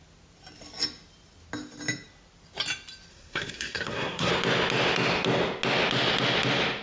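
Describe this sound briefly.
Hand metalwork on a rusty 19th-century iron padlock.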